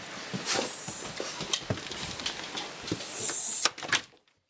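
A dog coming in through a doorway from the snow: scattered knocks and scuffs over outdoor wind noise. Near the end a door swishes shut with a couple of knocks, and the outside noise cuts off.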